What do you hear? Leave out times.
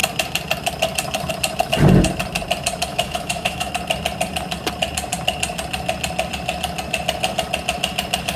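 1909 Carette hot-air (Stirling-type) model engine running.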